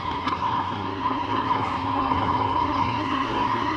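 Engine of a heavy earth-moving machine running steadily, a constant high whine over a low hum.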